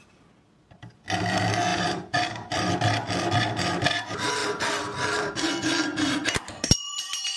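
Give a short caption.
Hacksaw cutting through aluminium angle stock with steady back-and-forth strokes, and the angle ringing under the blade.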